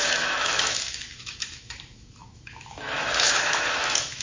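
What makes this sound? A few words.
treat dispenser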